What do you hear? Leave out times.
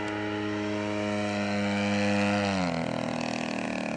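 Model Sopwith Camel's motor and propeller droning in flight.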